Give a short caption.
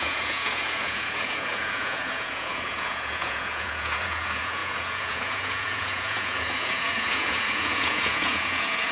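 Toy Lego train running on blue plastic track.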